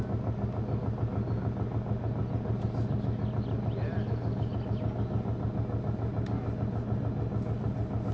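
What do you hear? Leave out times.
An engine running steadily at idle: a constant low hum with a fast, even pulse. A few short bird chirps come over it.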